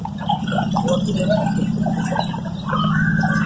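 Footsteps splashing through shallow street floodwater, a scatter of small irregular splashes, over a steady low hum.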